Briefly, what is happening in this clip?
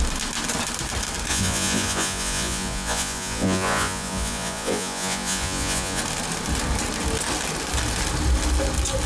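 Veal chop sizzling on the wire grate of a Severin Steakboard electric grill, with fat dripping onto the red-hot heating coils and spitting, crackling and popping, a few pops louder than the rest.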